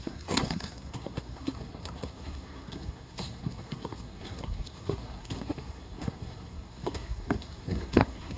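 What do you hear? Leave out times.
Footsteps on a hiking trail: irregular knocks and scuffs over a low rumble.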